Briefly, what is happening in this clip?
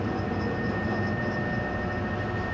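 Car ferry's machinery running with a steady low drone and a steady high whine.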